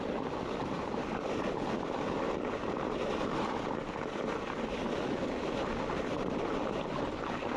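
Mountain bike tyres rolling and sliding over snow on a descent: a steady, grainy rushing noise, with wind on the microphone.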